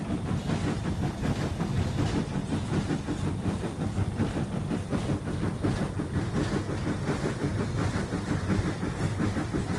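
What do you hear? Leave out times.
LNER B12 4-6-0 steam locomotive running along the line, heard from its footplate: a fast, steady rhythmic beat and clatter from the engine and its wheels on the rails.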